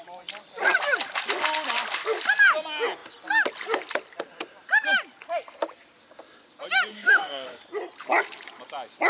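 Newfoundland dog making short, high, rising-and-falling whines and yelps, again and again, while being urged to jump from an inflatable boat. A brief rough noise sounds about a second in.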